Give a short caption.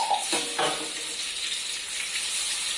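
Leftover cooking oil poured into a pan.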